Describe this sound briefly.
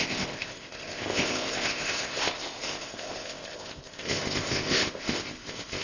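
Packaging crinkling and rustling as it is unwrapped by hand.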